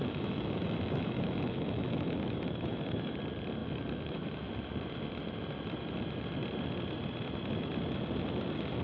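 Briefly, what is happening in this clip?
Motorcycle engine running at road speed under a steady rush of wind and road noise.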